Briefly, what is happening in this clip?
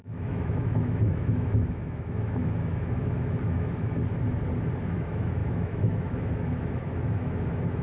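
Steady road noise inside a car cabin at highway speed: a low tyre and engine drone with a faint steady hum.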